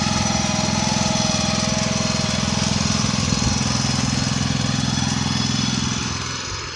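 A steady mechanical running noise with a fast rattle. It starts abruptly and fades away near the end.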